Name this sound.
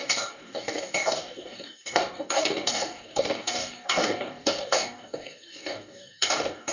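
spatula and pan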